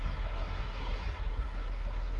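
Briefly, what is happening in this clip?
Cessna 152's four-cylinder Lycoming engine and propeller, heard from inside the cockpit, running steadily at high power through the takeoff roll and lift-off.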